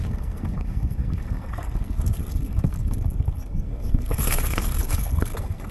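Wind rumbling on the microphone while a baitcasting reel is cranked to bring in a hooked catfish. About four seconds in, the catfish thrashes and splashes at the surface for about a second.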